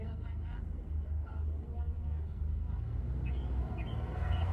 Richview Ave, Toronto, ON, Canada - Cardinal Singing on Sunny Day
Cardinal singing on a sunny day on a quiet street.
Ontario, Canada